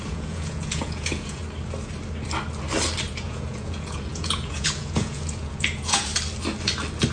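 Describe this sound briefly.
Close-miked wet chewing and lip-smacking of gelatinous, sauce-covered braised pork, with sticky squelches as gloved fingers tear the meat. The small irregular clicks and smacks sit over a steady low hum.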